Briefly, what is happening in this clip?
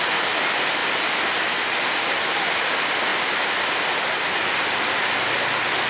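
Steady rush of water pouring over a spillway weir.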